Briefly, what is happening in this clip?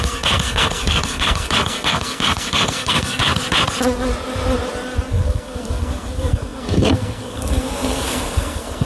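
Kangaroo Island Ligurian honey bees buzzing in a steady hum as the hive is opened, with a few knocks and scrapes from the hive parts being lifted off.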